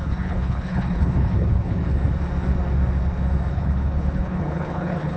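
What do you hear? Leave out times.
Hobby multicopter's electric motors and propellers whirring steadily in flight, recorded close up from on board. Their pitch wavers slightly as the throttle changes.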